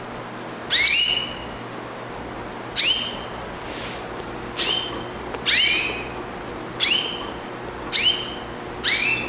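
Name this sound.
canary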